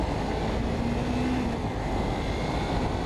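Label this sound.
motorcycle engine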